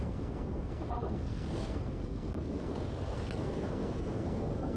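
Wind buffeting the microphone over surf breaking and washing against the rocks of a breakwater, a steady loud rush.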